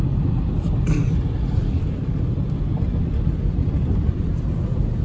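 Steady low road rumble inside a moving car's cabin, its tyres running on a wet road.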